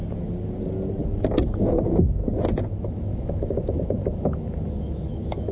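Steady low rumble of wind buffeting the camera microphone, with a cluster of short clicks and knocks from the fishing reel and rod between about one and two and a half seconds in, and a few more later as the line is reeled and cast.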